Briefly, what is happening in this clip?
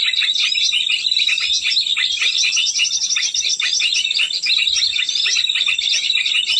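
Dense, unbroken chirping and twittering of small birds, the calling a bird-lure recording plays to draw birds to lime sticks.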